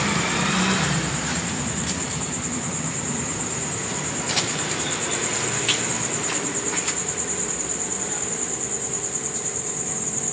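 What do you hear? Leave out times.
Crickets trilling, a steady high-pitched note without a break.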